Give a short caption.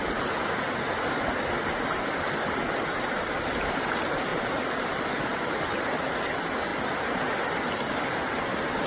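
Steady rushing of a flowing river, an even noise with no distinct events.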